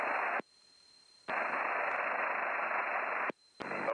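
Aviation VHF radio static heard over the cockpit audio: a short burst of hiss, then a steady hiss of about two seconds, with no voice in it.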